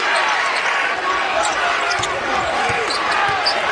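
Basketball being dribbled on a hardwood court, with a few low bounces in the second half, over steady arena crowd noise.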